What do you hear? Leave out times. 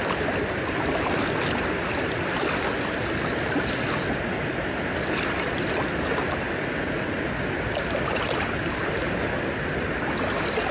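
Shallow river current running steadily over rocks, with a few brief ticks or light splashes standing out now and then.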